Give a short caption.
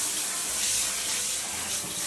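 A handheld shower head running steadily, its spray falling into a shallow plastic tub of water and onto the bathroom floor. A small-clawed otter moving in the tub adds splashing.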